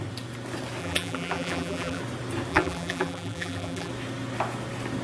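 Scattered light clicks and taps of a small plastic handheld device being fitted into a clear plastic case on a table, with a slightly louder knock near the end, over a low steady hum.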